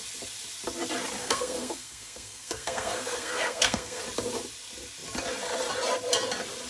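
Long steel spoon stirring and scraping potato cubes and minced meat around an aluminium pot, with irregular clinks and scrapes against the pot. Under it, steady sizzling of the meat frying in its separated oil.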